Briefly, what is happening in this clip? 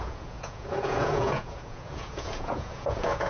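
A knife cutting the packing tape on a cardboard box, and the cardboard being scraped and pulled open.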